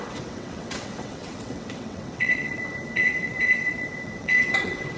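Countertop microwave oven's keypad beeping four times as its buttons are pressed to set the cook time and start it: short, high, steady-pitched beeps over about two and a half seconds, starting about two seconds in.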